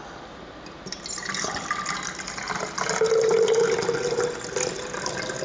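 Water poured from a jug into a tall graduated mixing cylinder, a steady trickle that starts about half a second in and stops near the end.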